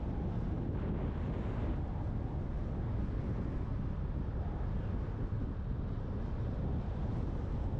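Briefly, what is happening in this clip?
Steady wind rumble on the microphone of a moving scooter, with the scooter running underneath it.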